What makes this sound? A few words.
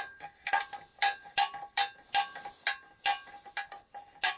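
ratchet wrench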